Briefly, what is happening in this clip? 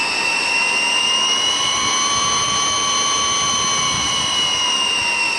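Sur-Ron Ultra Bee electric dirt bike's motor and belt drive whining as the rear wheel spins on a stand.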